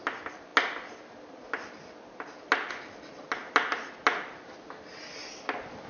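Chalk writing on a green chalkboard: a dozen or so short, faint taps and scratches as the letters go down, then a longer scrape near the end as the word is underlined.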